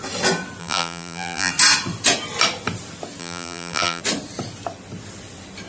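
Wooden rolling pin rolling out paratha dough on a round steel rolling board, with irregular sharp knocks and clatters as the pin and board strike against metal.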